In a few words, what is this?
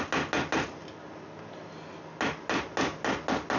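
hammer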